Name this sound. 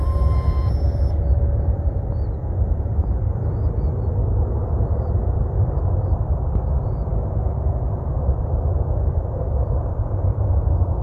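model airplane motor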